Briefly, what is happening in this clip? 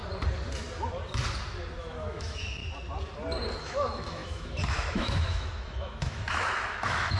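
Volleyballs being struck and bouncing during warm-up passing: irregular sharp slaps of hands and forearms on the ball and balls hitting the wooden hall floor, with several players' voices talking in the background.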